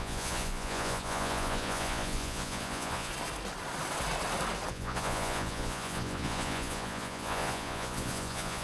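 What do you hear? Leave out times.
Wind buffeting the microphone of a camera on a fat bike riding downhill on snow: a loud, steady rushing noise that swells and eases.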